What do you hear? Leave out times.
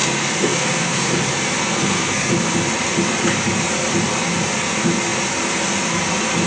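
Steady rumbling background noise with a low hum and no speech, heard through a TV speaker that is being re-recorded by a camcorder.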